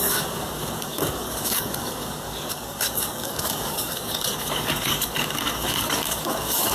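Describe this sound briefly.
Stiff card sleeves and printed paper inserts being handled.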